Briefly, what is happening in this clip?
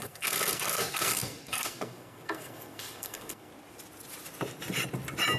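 Ratcheting wrench clicking in quick runs as the caliper bracket bolts on a rear brake are turned out, with metal clinks of tools and parts.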